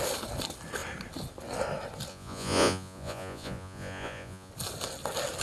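Mountain bike riding a dirt singletrack: tyres rolling over the trail surface with irregular clicks and rattles from the bike, and a louder burst about two and a half seconds in.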